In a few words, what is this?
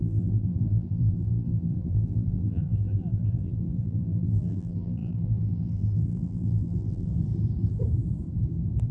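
jet engine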